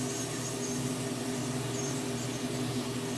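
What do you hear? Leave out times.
A steady low hum of even tones.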